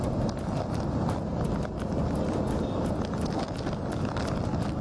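Heavy rain and floodwater: a steady rushing noise with a dense patter of small splashes and clicks through it.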